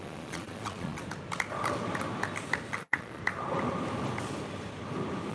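Bowling pins clattering: a quick run of sharp, ringing clacks over the steady rumble of a busy bowling centre, with a brief dropout about three seconds in.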